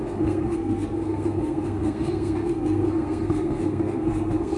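Colored pencil scratching on paper in many short, repeated shading strokes, over a steady low hum.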